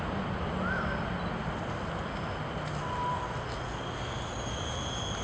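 Steady low ambient rumble with a few short, faint bird notes: one about half a second in that rises and falls, and a flat one about two and a half seconds in. A thin, steady high tone starts about four and a half seconds in.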